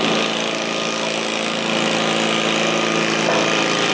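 Stock altered garden tractor's engine running hard at a steady speed as it drags a weighted stoneboat sled down the dirt track, over a steady hiss.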